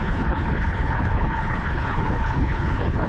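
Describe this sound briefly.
Loud, steady wind rush with a constant high hum running through it, as from a camera carried on a bicycle racing round the track.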